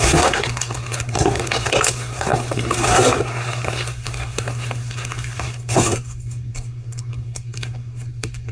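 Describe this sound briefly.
Dry, long-cured chalk reforms crunching and crumbling as they are squeezed and crushed by hand.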